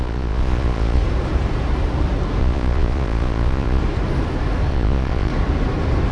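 Wind buffeting the microphone: a steady, uneven low rumble with a hiss above it.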